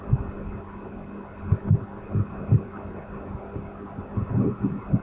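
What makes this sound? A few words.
hum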